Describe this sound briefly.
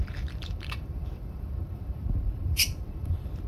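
A budgerigar and a peach-faced lovebird making a few faint, short, high chirps.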